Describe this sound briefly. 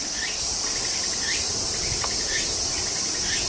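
Cicadas in summer woodland.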